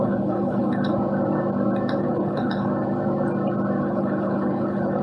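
Steady low hum, with a few faint clicks in the first three seconds as the buttons of a handheld battery tester are pressed to start a test.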